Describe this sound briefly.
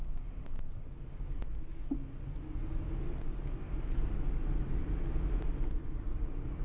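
Steady low rumble of wind and road noise on a camera riding on a moving bicycle.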